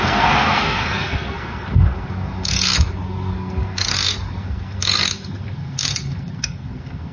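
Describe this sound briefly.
Socket ratchet wrench clicking in short bursts of strokes as a bolt on the motorcycle's frame is turned, with pauses between the bursts.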